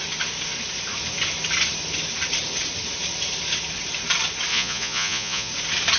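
Kitchen tap running into the sink as silverware is washed, with light metal clinks of forks knocking together scattered through.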